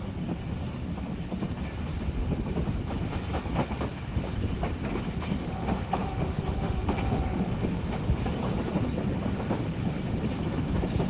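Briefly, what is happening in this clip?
Moving passenger train heard from on board: a steady running rumble with the wheels clattering over rail joints.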